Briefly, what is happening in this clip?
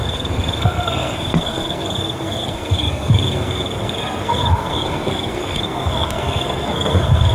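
Insects chirping in a steady, pulsing high trill, with a few sharp clicks or knocks now and then.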